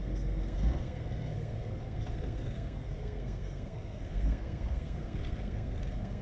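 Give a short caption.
Heavy truck heard from inside the cab: continuous low engine and road rumble that swells and eases as the truck slows through a toll booth and pulls away again.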